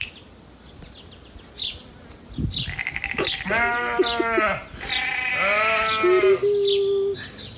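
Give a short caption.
Sheep bleating.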